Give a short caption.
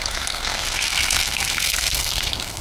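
Hot water poured over a mop head frozen into a block of ice, splashing onto the ice and the wet pavement.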